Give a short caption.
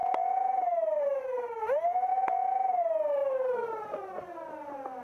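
Flywheel motors of the Dualstage Swordfish, a home-built two-stage Nerf flywheel blaster, whining as they wind down.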